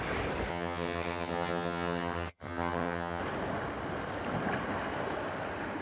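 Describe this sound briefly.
Sea waves washing in over shoreline boulders: a steady rush of surf that swells and eases.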